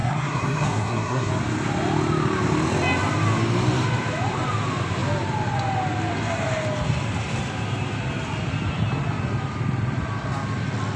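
Fire engine siren wailing in repeated sweeps, each rising quickly and falling away slowly, over the steady chatter of a large crowd.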